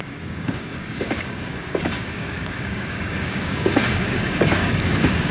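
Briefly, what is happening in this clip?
Russian Railways passenger coaches rolling past close by: a steady rumble of steel wheels on the rails, with the repeated clatter of wheel sets knocking over rail joints.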